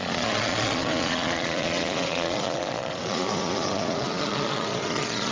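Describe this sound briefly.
Small scooter and mini-bike engines revving, the pitch rising and falling again and again.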